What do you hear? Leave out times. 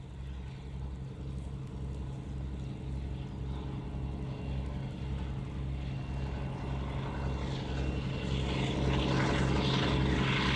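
A Class 52 'Western' diesel-hydraulic locomotive approaching and passing under power. Its engines give a steady pulsing throb that grows louder throughout.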